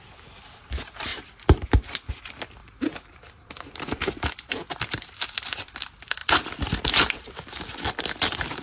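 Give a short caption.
Foil wrapper of a Panini Adrenalyn XL trading-card pack crinkling and being torn open by hand.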